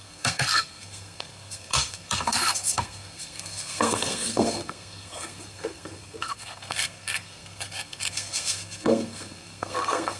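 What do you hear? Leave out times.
Pen-making parts being handled on a wooden workbench: scattered clicks, knocks and short rubs from wooden pen blanks, a brass tube on a black fitting tool and a quick-grip bar clamp.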